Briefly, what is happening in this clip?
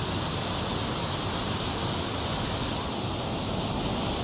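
Water pouring over a low concrete dam into the pool below: a steady, unbroken rush of falling water.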